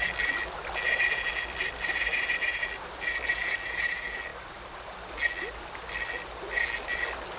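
Small spinning reel on an ultralight ice-fishing rod buzzing in stop-start bursts, long ones at first and shorter ones later, while a hooked white bass is fought on 4 lb line. Creek water runs steadily underneath.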